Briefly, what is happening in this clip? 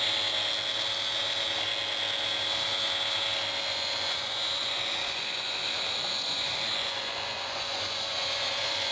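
Small electric motor and plastic gearing of a K'NEX robot running, a steady high-pitched whine with a whirring rattle underneath that holds without a break.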